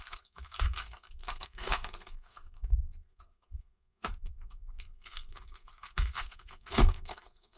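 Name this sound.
card pack wrapper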